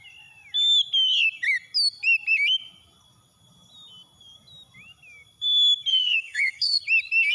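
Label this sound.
magpie-robin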